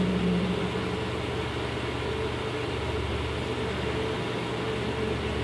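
A steady mechanical hum: a low drone with a couple of constant tones over an even rushing noise, like engines or machinery running.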